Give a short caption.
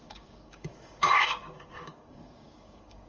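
Metal spoon scraping and clinking against a frying pan as filling is scooped out. It comes in several short bursts.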